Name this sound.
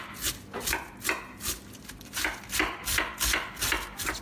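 knife chopping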